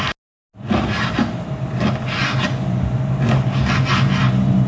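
Kitchen knife dicing ham on a wooden cutting board: a run of short cuts and taps of the blade against the board, over a steady low hum, with a brief dropout to silence about half a second in.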